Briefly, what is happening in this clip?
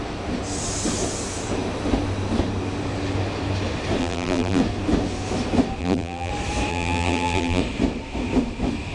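JR Kyushu 821 series six-car electric train pulling out.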